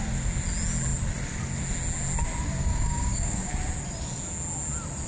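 Outdoor ambience: a low rumble of wind on the microphone, a steady high-pitched insect drone, and a few faint, short bird chirps.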